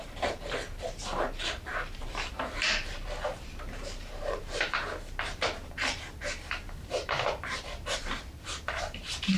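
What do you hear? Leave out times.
Sheets of coloured paper being handled and cut with scissors: irregular rustles, crinkles and short snips.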